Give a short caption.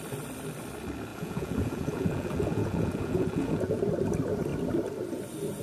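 Scuba regulator breathing underwater.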